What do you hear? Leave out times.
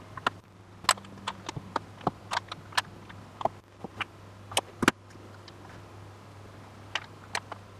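LEGO bricks and plates clicking as hands pick them up and press them together: a run of sharp, irregular plastic clicks.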